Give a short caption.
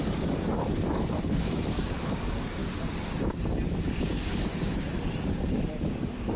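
Antonov An-124's four Progress D-18T turbofan engines running as the aircraft taxis.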